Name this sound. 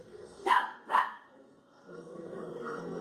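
dog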